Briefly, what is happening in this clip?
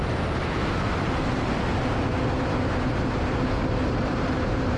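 Onboard sound of a Formula Vee's 1200cc air-cooled Volkswagen flat-four running hard at sustained high revs, under heavy wind and road noise.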